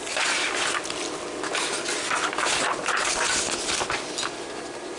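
Printed datasheet pages being handled and turned: a run of irregular paper rustles and crinkles lasting about four seconds.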